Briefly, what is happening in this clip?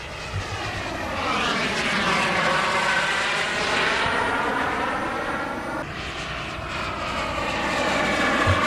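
Radio-controlled model jet's turbine engine flying past.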